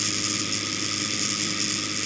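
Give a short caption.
A car's engine and road noise heard from inside the cabin while driving.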